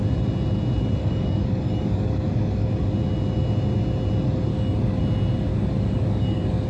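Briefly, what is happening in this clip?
Cabin noise of an Embraer E175 in its climb after takeoff: the steady, loud rumble of its GE CF34 turbofan engines and rushing air, with a steady hum at one pitch and a faint high tone that flickers on and off.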